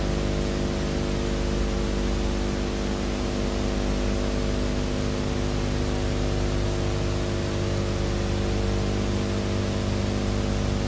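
Steady electrical hum with a layer of hiss and nothing else: the noise floor of a silent film's transfer, with no recorded sound of its own.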